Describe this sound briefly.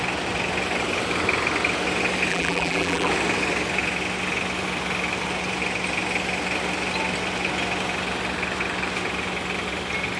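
Tubewell pump motor running with a steady, even hum.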